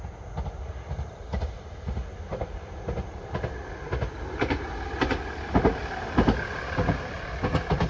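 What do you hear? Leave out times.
Single-car Ise Railway Ise III-type diesel railcar passing, its wheels clicking over the rail joints.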